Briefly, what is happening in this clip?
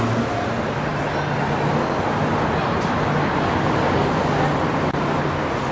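A steady low engine hum over a dense, constant din.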